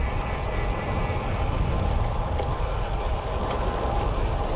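Steady rushing wind and road noise while riding a road bike, strongest in the low rumble, with a couple of faint clicks near the middle.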